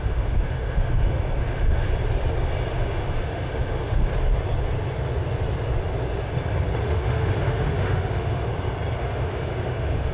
Alexanderplatz - Staircase
Staircase near Berlin Alexanderplatz. Quite windy. Aporee Workshop CTM.
Berlin, Germany